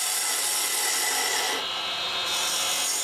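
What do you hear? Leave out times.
Turning gouge cutting into a spinning figured maple bowl on a wood lathe: a continuous hissing shear of wood as shavings peel off. There are a few brief breaks where the tool lifts off.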